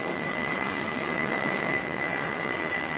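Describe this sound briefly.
Jet airliner engines running: a steady roar with a high, unchanging whine over it.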